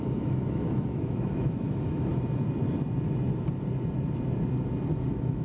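Cabin noise of an MD-80 taxiing: the steady low drone of its rear-mounted Pratt & Whitney JT8D engines at low power, with a thin steady whine over it.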